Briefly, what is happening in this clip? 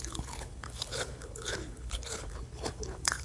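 Close-miked chewing of crisp raw vegetables: a steady series of wet, sharp crunches.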